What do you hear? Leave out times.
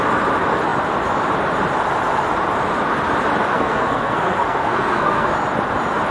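Steady wind rushing over an action camera's microphone as a paraglider flies through the air, with faint wavering tones in the noise.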